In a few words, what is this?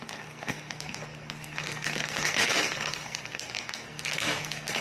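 plastic bag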